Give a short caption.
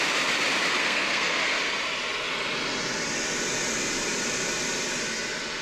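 White noise played from a phone's speaker, picked up by a condenser microphone as the phone is moved around it.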